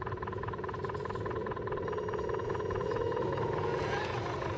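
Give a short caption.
Electric motors and gear drivetrains of radio-controlled scale crawler trucks whining continuously, the pitch rising and falling as the throttle changes.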